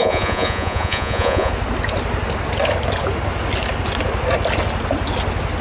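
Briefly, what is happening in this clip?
An iron digging bar striking and prying into rocky clay and stones.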